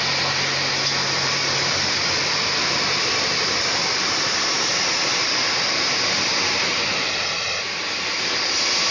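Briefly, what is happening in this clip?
Homemade band sawmill cutting a mahogany log lengthwise into boards: the running blade gives a loud, steady, high-pitched hiss as it saws through the wood.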